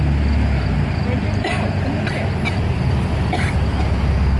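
Wind buffeting the microphone as a steady low rumble, with a few short, sharp clicks in the middle.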